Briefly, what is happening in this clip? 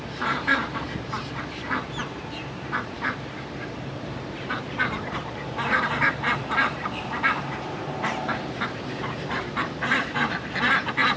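Ducks quacking in a small group, a flock of white domestic ducks and mallards.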